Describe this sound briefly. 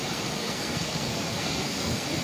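Steady rushing of a flowing river, with wind noise on the microphone.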